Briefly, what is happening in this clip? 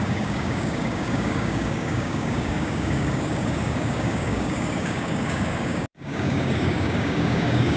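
Diesel engine of a Mercedes-Benz OH 1626 NG coach running steadily as the bus moves slowly past.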